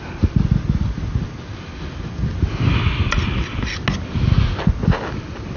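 Steel palette knife pressing and dragging thick oil paint on a stretched canvas, heard as irregular soft low thumps and a couple of sharp clicks. There is a short breath through the nose about two and a half seconds in.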